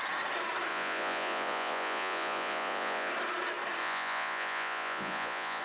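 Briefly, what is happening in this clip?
FYD-32 milling machine running, its face mill cutting a C45 steel bar.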